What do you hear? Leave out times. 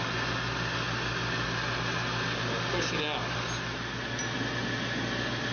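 Gas crossfire burners running with a steady rushing noise while neon glass tubing is heated in their flames for a bend, with a constant low hum underneath.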